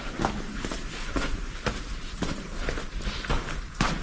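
Footsteps walking at a steady pace, about two steps a second, along the floor of a salt-mine tunnel.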